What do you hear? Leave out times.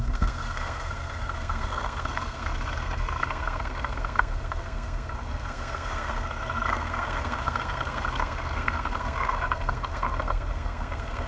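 Water flowing steadily down through a wire-mesh screen in a tube, over a steady low rumble.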